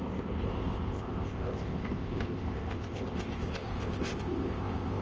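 Wooden graphite pencil scratching on drawing paper in short quick strokes, coming in bursts, over a faint steady low hum.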